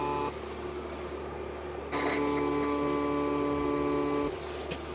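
MIG welder stitch-welding a steel frame: the arc runs steadily until about half a second in and stops, then strikes again about two seconds in and runs for about two and a half seconds before stopping.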